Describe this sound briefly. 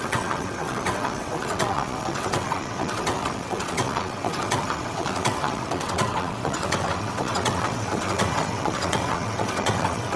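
Automatic paper-lid forming and die-cutting machine running, a steady mechanical clatter of rapid, repeated clicks as the press cycles and lids feed through.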